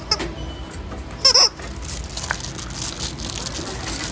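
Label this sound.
puppy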